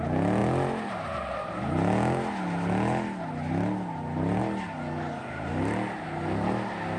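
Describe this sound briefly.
Chrysler 300 sedan doing donuts.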